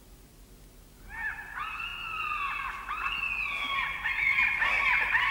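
Many overlapping shrill, wavering cries, like a flock of geese honking, start about a second in and build steadily louder.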